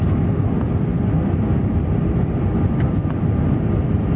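Jet airliner cabin noise on the approach to landing: steady engine and airflow noise heard from a window seat, deep and unchanging.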